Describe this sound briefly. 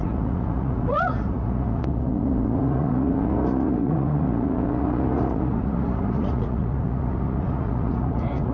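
Aston Martin DB11's 4.0-litre twin-turbo V8, heard from inside the cabin while driving.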